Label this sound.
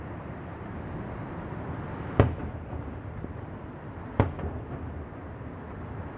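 fireworks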